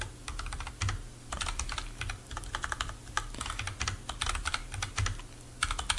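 Typing on a computer keyboard: faint, quick runs of keystrokes broken by short pauses.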